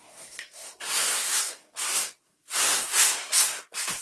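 Summer Infant 3D Lite umbrella stroller being pulled open from folded: its frame and fabric seat rub and scrape in several short bursts as it unfolds.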